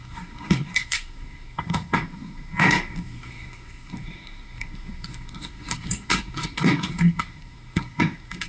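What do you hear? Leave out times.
A screwdriver undoing the captive screws in the rubber feet on the underside of an Intel NUC mini PC: scattered light clicks and scrapes of metal on screw heads.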